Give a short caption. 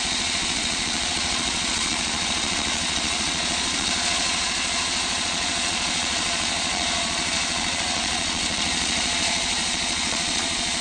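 Large sawmill band saw running steadily while wangkal hardwood boards are fed through it and resawn into strips.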